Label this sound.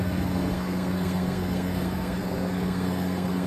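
machine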